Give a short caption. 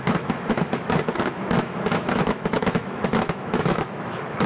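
Daytime fireworks barrage: aerial shells going off in rapid succession as a dense, unbroken stream of loud bangs and cracks.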